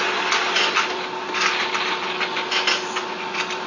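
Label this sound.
robot arm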